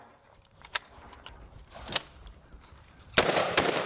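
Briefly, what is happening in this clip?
Gunfire from two short-barrelled AR pistols, one in .308 and one in 5.56.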